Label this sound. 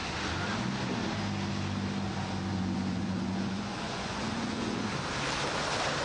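boat engine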